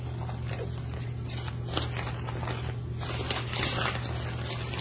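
Thin plastic packaging crinkling and a nylon laundry bag rustling as it is picked up and unfolded by hand, the rustling getting busier and louder in the second half. A steady low hum runs underneath.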